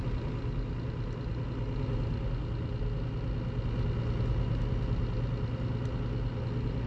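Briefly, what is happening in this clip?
Scania K360IB bus's DC13 straight-six diesel engine running steadily at an unchanging pitch.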